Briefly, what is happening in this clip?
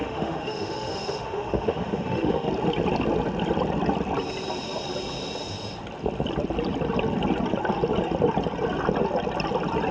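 Scuba regulator breathing heard underwater.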